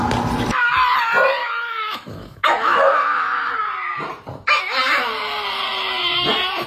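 Pug howling: four long, wavering calls in a row with short breaks between them.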